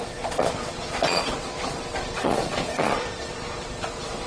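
Five sharp knocks and clunks of hard parts or tools being handled and set down, spaced irregularly over about three seconds.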